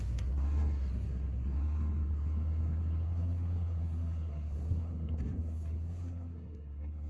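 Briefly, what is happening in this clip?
Four-wheel-drive engines working at low speed on a rough dirt track. First a Mitsubishi Pajero passes close with a deep steady drone.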